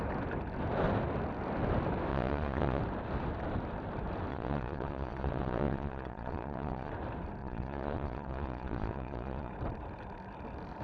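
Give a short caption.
Wind rushing over the microphone and tyre rumble from a mountain bike rolling along a paved path.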